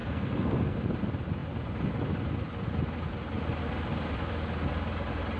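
Fishing boat's engine running steadily: a loud, even, low drone.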